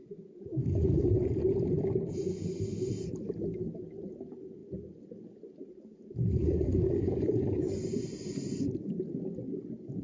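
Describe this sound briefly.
A diver breathing underwater through a scuba regulator, heard close to the camera.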